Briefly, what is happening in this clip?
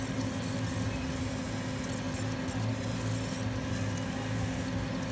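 A 60 W fiber laser engraving a painted steel sledgehammer head: a steady hiss from the beam scanning and burning the surface over the machine's constant hum.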